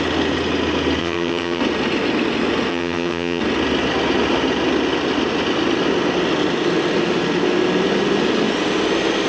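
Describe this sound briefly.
Truck engine sound from scale RC crawler trucks, a pitched drone that rises and falls in pitch several times as the trucks crawl.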